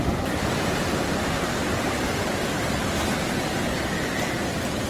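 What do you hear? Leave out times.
Surf breaking on a sandy beach: a steady wash of waves, with wind rumbling on the microphone.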